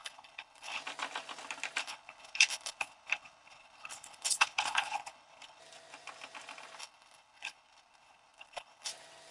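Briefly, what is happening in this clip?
Clicks, knocks and light clatter of woodworking clamps (spring clamps, a quick-grip clamp and bar clamps) being handled and fitted onto a glued-up white oak lamination.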